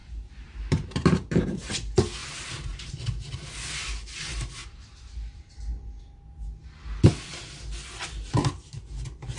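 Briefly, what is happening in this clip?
Cardboard box rustling and scraping as a cat shifts about inside it, in several bouts with sharp clicks and knocks.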